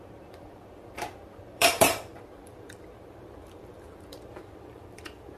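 Metal kitchen tongs clicking, with one short clatter about two seconds in and a few faint clicks after.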